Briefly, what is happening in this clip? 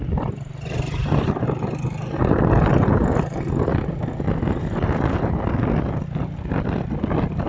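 Steady engine hum and road noise from riding a vehicle along a street, with wind on the microphone.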